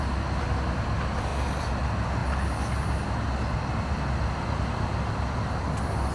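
Steady low hum of an electric blower fan running continuously to keep a giant inflatable cat decoration inflated.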